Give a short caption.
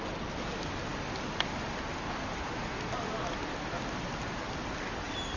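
Steady rain falling, with a few isolated sharp ticks.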